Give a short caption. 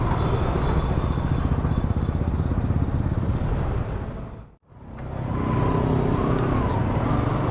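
Motorcycle engine running at low revs in slow traffic.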